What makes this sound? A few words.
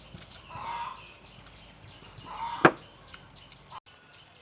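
chicken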